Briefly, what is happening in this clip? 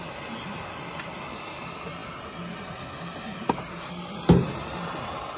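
Handheld gas torch burning with a steady hiss of its flame while it heats the brake line fittings on a master cylinder. A few sharp knocks cut in.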